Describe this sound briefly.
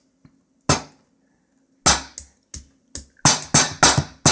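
Hands drumming on a wooden tabletop.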